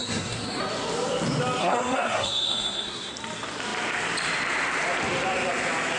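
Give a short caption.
Basketball being dribbled on a hardwood gym floor during a game, with players shouting and short high squeaks, all echoing in a large hall.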